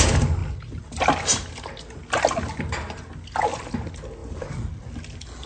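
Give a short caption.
Soapy water splashing and trickling in a plastic tub as a hand washes a Yorkie puppy standing in it. The splashes come in uneven bursts.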